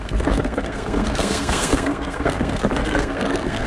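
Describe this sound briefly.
Mountain bike riding up a rocky dirt trail.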